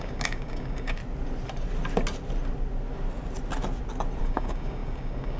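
Scattered light clicks and taps of foil card stock being folded and pressed together by hand, with a sharper knock just after the start.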